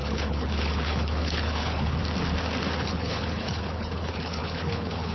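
Steady low drone of a car driving on a wet road, heard from inside the cabin through a dashcam microphone, with faint patter of rain on the windscreen.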